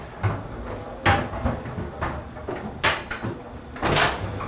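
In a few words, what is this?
door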